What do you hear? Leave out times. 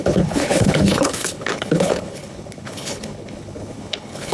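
Sulfuric acid draining from a sealed six-bottle acid pack into the cells of a new YTX7A-BS 12 V 6 Ah maintenance-free motorcycle battery, with irregular faint gurgles and pops. This is the first electrolyte fill that activates the battery.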